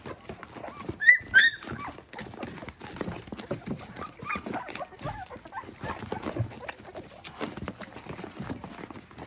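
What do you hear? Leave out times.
Three-week-old Bully puppies whimpering and squeaking in many short, high cries, amid soft rustling and clicks as they crawl over each other.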